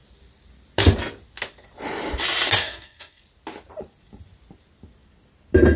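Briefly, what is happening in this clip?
Stainless-steel electric skillet lid knocking and scraping as it is handled, lifted off and set back onto the pan: one sharp knock, a brief scrape.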